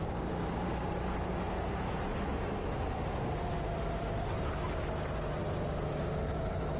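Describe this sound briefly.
Single-cylinder 270cc four-stroke engine of a Sodi RX-8 kart running under load on track, its pitch rising and falling as the driver accelerates and lifts through the corners, with steady wind rush.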